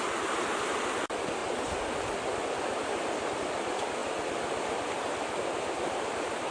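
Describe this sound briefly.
Steady rush of running stream water, with its texture shifting slightly a few times.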